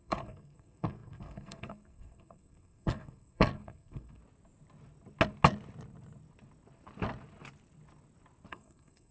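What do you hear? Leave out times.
An irregular series of sharp knocks and clacks, about a dozen, some in quick pairs.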